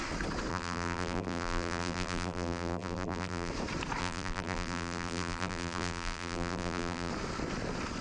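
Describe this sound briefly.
Steady wind rushing over the microphone of a mountain biker on the move.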